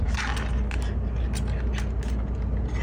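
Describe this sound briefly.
Irregular small plastic clicks and taps as the folding arms and propeller blades of a DJI Mini 3 Pro drone are handled and swung out, with a few louder clicks among them, over a faint steady low hum.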